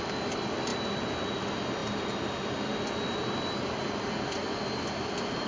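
Steady flight-deck noise of a Boeing 737-200 on final approach, with gear and flaps down: an even rush of airflow and engine noise, and a faint steady high whine over it.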